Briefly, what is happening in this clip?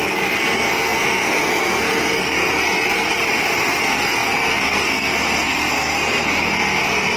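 Heavy diesel engines of a dump truck and an excavator running.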